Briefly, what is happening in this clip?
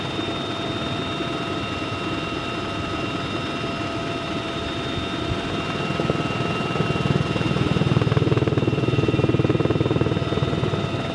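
UH-1Y Huey helicopter heard from inside its open-door cabin in flight.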